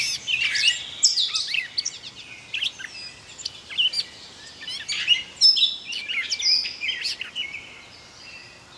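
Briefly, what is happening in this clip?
Gray catbird singing.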